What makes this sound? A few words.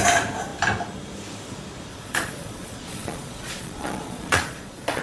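dishes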